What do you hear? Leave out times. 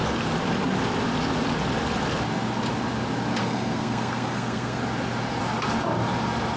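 Steady low mechanical hum of workshop machinery, with a few sharp knocks of stainless-steel pots and short splashy stretches of liquid being poured and stirred in soy milk.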